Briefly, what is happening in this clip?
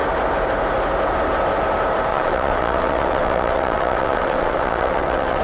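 Class 66 diesel-electric freight locomotive idling while standing still: its EMD two-stroke V12 diesel engine running loud and steady, with a thin steady whine over it.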